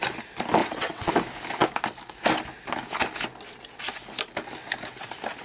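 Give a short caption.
Cardboard and plastic-blister packaging rustling, scraping and crinkling as carded die-cast cars are pushed out of a long cardboard box by hand, with many irregular small clicks.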